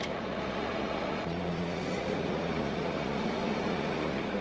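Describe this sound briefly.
Reciprocating saw (Sawzall) at work on steel.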